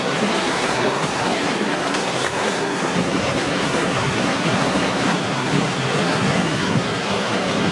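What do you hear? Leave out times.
Outboard-powered center-console boats running fast through choppy water: a steady hiss of wake, spray and wind on the microphone under the low drone of the outboards.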